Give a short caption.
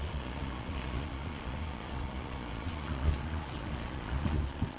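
Running noise inside a Tama Monorail straddle-beam train between stations: a steady low rumble of its rubber tyres on the concrete guideway, with a faint steady hum over it.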